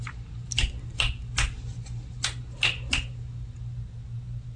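Fingers snapping about six times in an irregular run of sharp clicks, beginning about a second in and stopping a little past halfway.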